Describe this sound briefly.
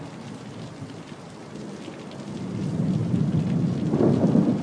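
Thunderstorm: steady rain hissing, with several rolls of thunder rumbling in and fading away.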